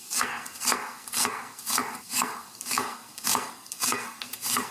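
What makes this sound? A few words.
knife chopping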